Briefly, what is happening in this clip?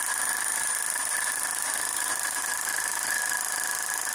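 High-voltage spark from a Ford EDIS4 wasted-spark ignition coil pack jumping an open test gap, firing continuously as a steady sound with a faint constant whine.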